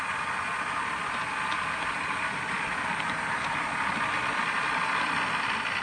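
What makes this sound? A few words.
model train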